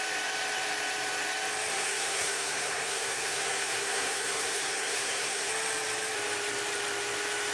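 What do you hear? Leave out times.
Belt sander running steadily with a steel knife blade held against the moving belt: a steady motor whine over a grinding hiss.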